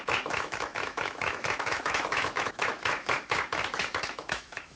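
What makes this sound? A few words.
applause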